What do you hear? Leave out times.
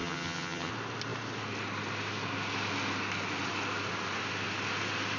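Car interior while driving on a rain-soaked road: a steady low hum of engine and road, with the even hiss of tyres on wet pavement and rain on the car.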